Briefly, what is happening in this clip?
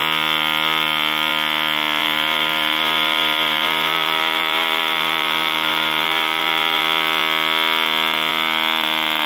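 Mills 1.3 cc single-cylinder two-stroke model diesel engine running steadily at high revs, its propeller spinning, with a steady, even note.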